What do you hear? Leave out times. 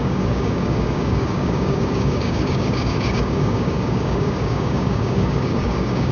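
Green colored pencil shading on paper.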